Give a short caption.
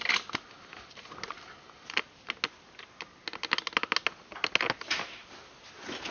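Handling noise: a fast run of light clicks and taps.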